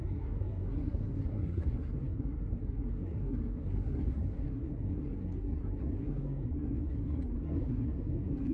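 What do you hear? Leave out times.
Truck's diesel engine and tyre noise heard from inside the cab while cruising: a steady low rumble with a humming engine tone that rises and falls slightly.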